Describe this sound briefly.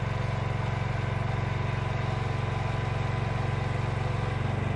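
Engine of a homemade water well drilling rig running steadily, a constant loud drone that does not change in speed.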